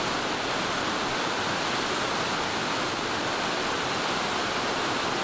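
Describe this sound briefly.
Steady rushing of a mountain river's flowing water.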